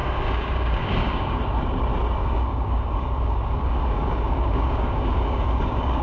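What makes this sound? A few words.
motorcycle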